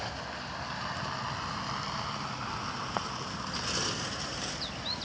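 Steady low rumble of outdoor background noise, with a few short high bird chirps near the end.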